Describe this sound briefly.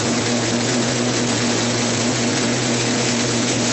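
Warren Mega Auger on a feed truck running under load as it unloads shelled corn, a loud, steady mechanical sound with a constant hum.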